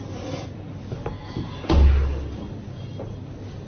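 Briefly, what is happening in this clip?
Kitchen handling noise.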